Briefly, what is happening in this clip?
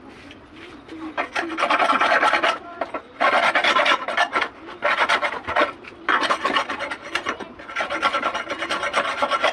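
Hand tools working a dry bamboo tube.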